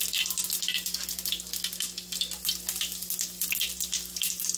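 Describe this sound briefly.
Whole spice seeds crackling and sizzling in hot oil in a frying pan, the tempering stage of lemon rice.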